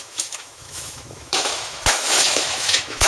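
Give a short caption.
Rifle shots on an outdoor range.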